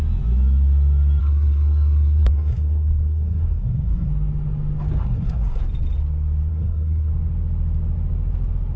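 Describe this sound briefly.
1975 Plymouth Duster's slant-six engine heard from inside the cabin, running under throttle.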